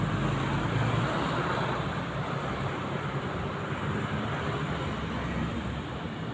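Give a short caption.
Motor vehicle engine and road noise.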